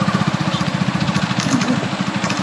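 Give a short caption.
Splendor motorcycle's single-cylinder four-stroke engine running at a steady pace while the bike is ridden, its exhaust beat quick and even, picked up close by from the fuel tank.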